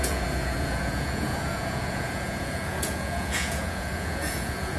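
Freight train running by: a steady low rumble with a few sharp clicks.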